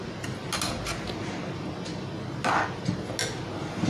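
A few light, separate clicks of a steel spoon against a kadai as spice powder is stirred into gravy, over a faint steady hiss.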